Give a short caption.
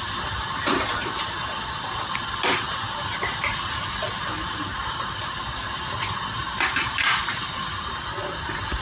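A few light clinks and knocks of kitchen utensils and pans, scattered and some in quick pairs, over a faint steady hiss.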